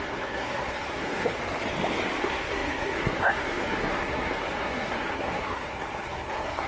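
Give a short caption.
Small waves lapping and washing over the sand in the shallows at the sea's edge, with a few brief splashes of bare feet wading through the water.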